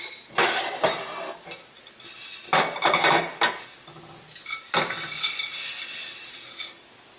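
Clinks and scrapes of a stainless steel pan and a utensil as dry, golden-roasted vermicelli is tipped out onto a ceramic plate, the strands rustling as they slide. A sharp ringing clink opens it, followed by several knocks.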